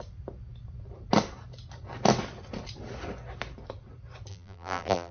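Stitching threads on a vinyl car seat cover snapping one by one as a box cutter with a ground-down serrated blade pops the seam, the vinyl being pulled apart by hand. Scattered sharp snaps, the loudest about one and two seconds in, and a quick run of them near the end.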